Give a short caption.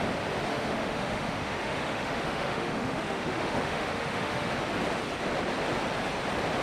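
Steady rush of wind noise from air streaming over the microphone of an action camera riding on the nose of a Breta Models Starlite slope-soaring glider in flight.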